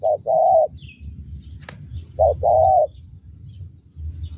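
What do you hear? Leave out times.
Spotted dove (tekukur) cooing.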